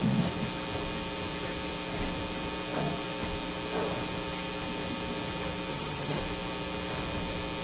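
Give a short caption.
Low, steady electrical mains hum with several overtones, and a few faint brief sounds over it.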